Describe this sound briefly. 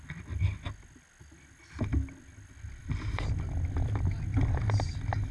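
Wind rumbling over a handlebar-mounted action camera's microphone as a bicycle rides along, with scattered clicks and knocks from the mount over bumps. It starts quieter.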